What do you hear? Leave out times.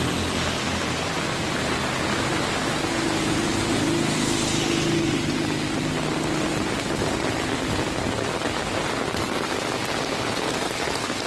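Heavy rain pouring steadily on a road, with motor vehicles passing through the wet, their tyres hissing and engines humming.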